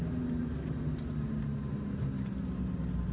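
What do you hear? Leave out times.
The twin turbocharged six-cylinder Lycoming piston engines and propellers of a Piper PA-31-350 Chieftain, heard from inside the cockpit at low power during the landing rollout.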